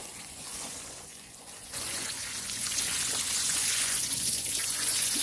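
Water showering from a watering can's rose onto loose garden soil and plant leaves, a steady spatter that gets louder about one and a half seconds in.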